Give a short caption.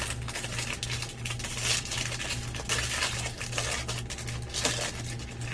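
Foil wrapper of a trading-card pack crinkling and tearing as it is opened by hand: a dense run of crackles, over a steady low hum.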